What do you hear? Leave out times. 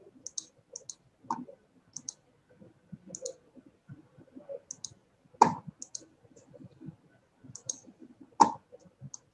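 Computer mouse clicks, scattered and light, many in quick pairs like double-clicks, with a few sharper clicks along the way.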